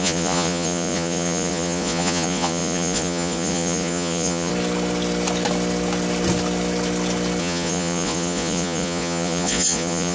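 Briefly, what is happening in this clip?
A steady machine hum with several fixed tones runs throughout. Over it come scattered light clicks and knocks of plastic bottles, a spoon and a plastic cup being handled.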